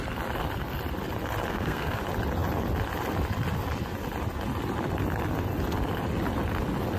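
Busy railway-station forecourt ambience: a steady rumble of traffic and crowd noise, with the rolling of suitcase wheels on paving.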